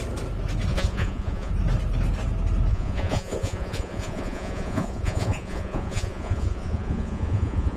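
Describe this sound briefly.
Garbage truck's diesel engine running as it drives, heard from inside the cab, with a steady low rumble and frequent knocks and rattles.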